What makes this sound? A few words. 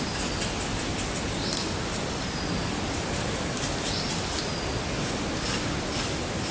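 paintbrush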